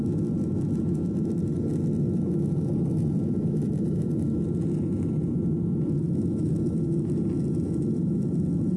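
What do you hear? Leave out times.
Steady roar of a Boeing 737-900ER's CFM56-7B jet engines and the airflow, heard inside the cabin in flight, with a faint steady whine above it.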